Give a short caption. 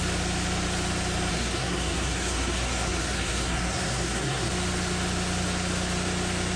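Steady hiss with a constant low hum underneath, unchanging throughout, with no other sounds.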